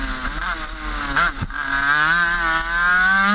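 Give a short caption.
Rotax 256 twin-cylinder 250cc two-stroke superkart engine at racing speed, its pitch climbing in short ramps, dropping back and climbing again over and over as the kart accelerates out of corners and backs off into them. Heard from a helmet-mounted camera, with a steady low wind rumble beneath.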